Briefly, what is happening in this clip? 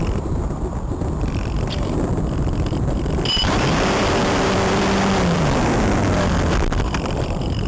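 Loud wind rush and buffeting on the microphone aboard a Multiplex Cularis electric RC glider in low flight.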